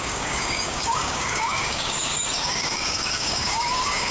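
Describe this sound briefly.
Wild birds calling with many short rising chirps, over insects.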